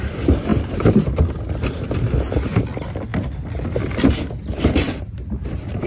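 Low, uneven rumble with scattered bumps and a brief hiss about three and a half to four and a half seconds in: wind on the microphone and a handheld camera being moved and handled.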